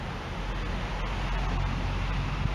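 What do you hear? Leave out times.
Steady outdoor background noise.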